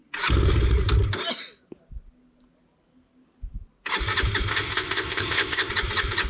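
Bajaj motorcycle engine being cranked by its starter in two tries: a short one near the start, then a longer rapid, even chugging of about ten strokes a second from about three and a half seconds in. It turns over without catching, a failed cold start that the owner suspects may come from a kill switch fault.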